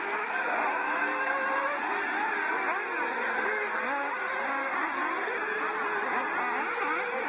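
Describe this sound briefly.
Several 1/8-scale nitro RC buggy engines racing at once, each rising and falling in pitch as the cars accelerate and brake around the dirt track, in a constant layered whine.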